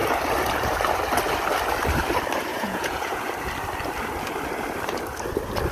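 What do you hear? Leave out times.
Steady water splashing as several dogs run through shallow seawater at the shoreline.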